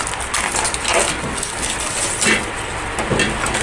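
Thin plastic protective wrap crackling and rustling in irregular short crackles as it is peeled and pulled off a stainless-steel gas stove's burner.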